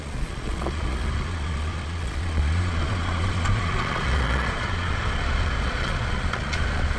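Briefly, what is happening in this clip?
First-generation Mitsubishi Pajero engine running with a low rumble as the 4x4 crawls down a rutted dirt track and draws near.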